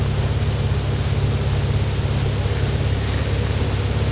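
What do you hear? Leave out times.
MasterCraft wakeboard boat's inboard engine running steadily at towing speed, with wind rushing over the microphone and the wake churning behind the boat.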